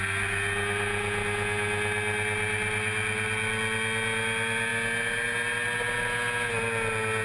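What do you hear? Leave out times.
1988 Honda CBR400RR's 400 cc inline-four engine heard on board. It idles, is revved in quick blips.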